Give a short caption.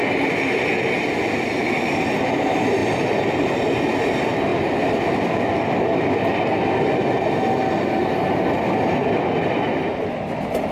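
Mk2 passenger coaches rolling past: a steady rumble of wheels with clatter over rail joints and a thin squeal now and then.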